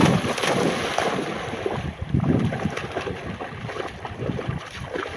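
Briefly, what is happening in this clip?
German shepherd running and splashing through shallow river water after a thrown stick.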